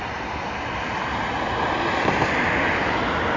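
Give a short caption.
Condor Airbus A330-900neo's twin jet engines at takeoff thrust: steady jet noise through the takeoff roll and climb-out.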